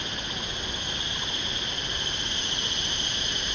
紹雅產業道路, Xinxing, Daren Township - Dangerous mountain road
Dangerous mountain road, Bird call, The sound of cicadas
Zoom H2n MS+XY
Taitung County, Taiwan, 13 April 2018